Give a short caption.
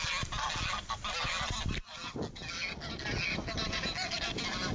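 A flock of domestic geese honking over and over as they crowd round to be fed.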